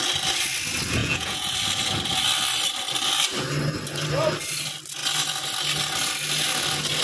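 A high steady hiss for the first half, then the steady, slightly pulsing hum of a crane hoist or winch motor starting about three and a half seconds in, with a lattice steel crane section hanging on the hook.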